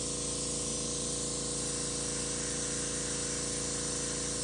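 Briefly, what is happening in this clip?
Airbrush blowing plain air in a steady hiss over a drop of alcohol ink to dry it, with the air compressor's motor humming underneath.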